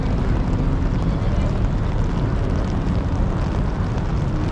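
Steady rain falling and splashing on wet paving, with wind rumbling on the microphone.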